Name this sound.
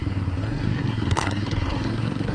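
motorcycle engine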